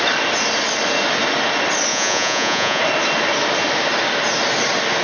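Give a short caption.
Automatic A4 copy-paper roll-to-sheet cutting machine running: a loud, steady mechanical noise.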